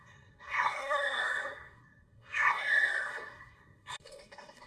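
A wet domestic cat, held in a bathtub, is yowling: two long drawn-out meows of about a second each, each rising and then falling in pitch, after the end of an earlier one.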